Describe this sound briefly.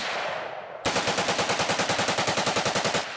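Semi-automatic AK-47-pattern rifle bump-fired with a homemade bump fire stock.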